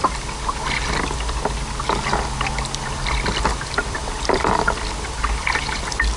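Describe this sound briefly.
Kayak paddling.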